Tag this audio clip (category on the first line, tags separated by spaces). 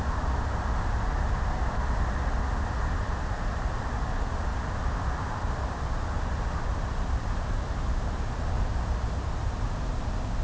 Soundscapes > Nature
phenological-recording meadow field-recording soundscape alice-holt-forest nature natural-soundscape raspberry-pi